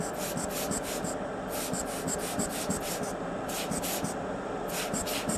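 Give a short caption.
Foam swab scrubbing across a phone circuit board, cleaning it after soldering.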